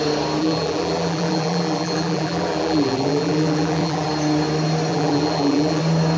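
Bissell PowerForce Helix Turbo bagless upright vacuum running while pushed back and forth over carpet: a steady motor hum whose pitch dips briefly about two and a half seconds in. Its brush-roll belt is worn and needs replacing, so the brush stops turning here and there.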